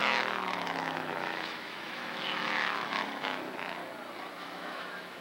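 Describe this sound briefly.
Hobby stock race cars passing close by, each engine note falling in pitch as it goes past.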